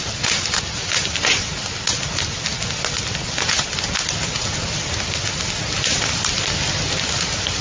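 Wood fire crackling in a fireplace: irregular sharp pops and snaps, several a second, over a low steady rumble.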